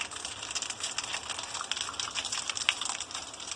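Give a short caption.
Pet mice crunching and nibbling dry pellet food: a faint, dense run of quick little clicks and crackles.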